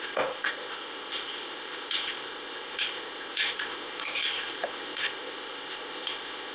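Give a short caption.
Metal teaspoon tapping and scraping against the metal blade head of a Redmond immersion blender, clearing off thick prune purée.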